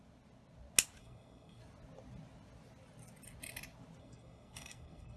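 Scissors snipping through the tail ends of a corduroy velvet ribbon, cutting them at an inward angle: four separate snips, the sharpest a crisp click about half a second in.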